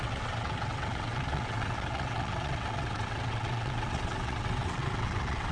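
Loaded timber truck's diesel engine idling steadily.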